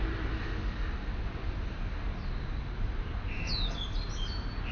Ln., Wenlin Rd., Shilin Dist., Taipei City - Next to the MRT
Next to the MRT, Next to the MRT, Traffic sound, The sound of birds